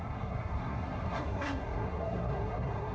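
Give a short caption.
Semi-truck air horns honking in short blasts.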